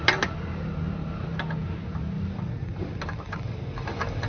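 New spin-on oil filter being screwed by hand onto a Suzuki Alto's engine, giving a sharp double click near the start and scattered light ticks as the canister turns on its thread. A steady low hum runs underneath.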